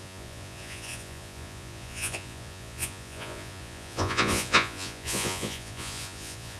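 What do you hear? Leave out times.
Scissors snipping through lace trim.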